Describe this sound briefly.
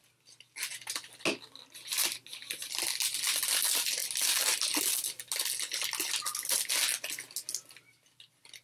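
Foil trading card pack wrappers being torn open and crinkled by hand, in four bouts of crackling with short pauses between, along with the cards inside being handled.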